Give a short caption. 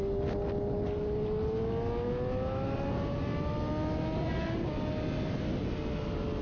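Sport motorcycle engine heard from the rider's seat at highway speed.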